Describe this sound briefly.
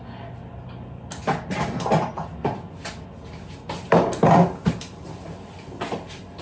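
A refrigerator door being opened and shut, with knocks and rattles of things being handled.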